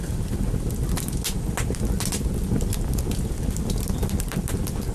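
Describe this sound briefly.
Wood logs burning in a fireplace, crackling: a steady low rush of flame with irregular sharp pops and snaps.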